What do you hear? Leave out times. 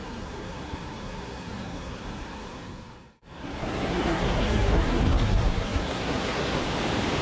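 Rushing white water of the Borovniščica stream and its waterfalls, running high.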